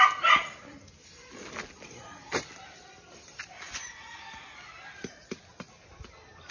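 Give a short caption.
A dog barking in three short bouts of quick, repeated barks.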